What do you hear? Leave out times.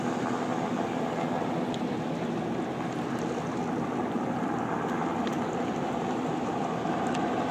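A slow procession of police cruisers and SUVs passing close by one after another, a steady mix of engine and tyre noise.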